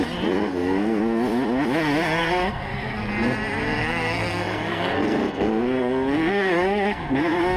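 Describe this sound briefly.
85cc two-stroke motocross bike engine heard close from on board, revving up and dropping back over and over as the rider accelerates, shifts and slows around the track.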